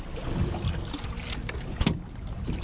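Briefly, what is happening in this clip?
Wind buffeting the microphone on an open boat at sea, a steady low rumble, with scattered knocks and clatter of gear being handled on the deck.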